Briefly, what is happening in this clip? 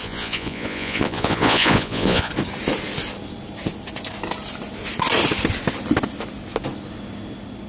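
Rustling and knocking of a charger and its cable being handled while someone walks.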